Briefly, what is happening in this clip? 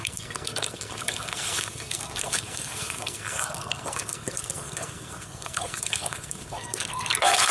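Muddy water sloshing and splashing in a steel basin of live catfish and eels as water is scooped and poured in with a small steel bowl.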